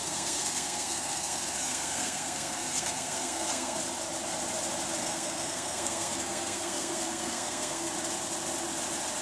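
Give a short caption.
Tractor-powered threshing machine running steadily under load, driven by a Kubota MU4501 diesel tractor, as dried red gram (pigeon pea) plants are fed into its drum. The sound is a loud, even mechanical drone with a steady hum.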